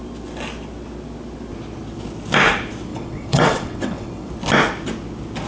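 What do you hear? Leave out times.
Kitchen knife cutting carrots on a wooden cutting board.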